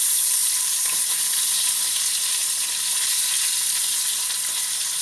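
Marinated fish steaks shallow-frying in hot oil, a steady loud sizzle, with light scrapes and knocks of a steel spatula as the pieces are turned to fry the second side.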